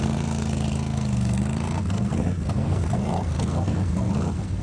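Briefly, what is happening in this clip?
ATV engines running: a steady idle close by.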